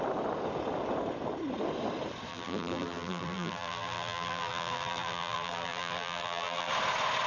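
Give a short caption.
Freightliner Columbia semi tractor's Detroit Diesel Series 60 12.7-litre inline-six turbo diesel running as the truck drives and manoeuvres.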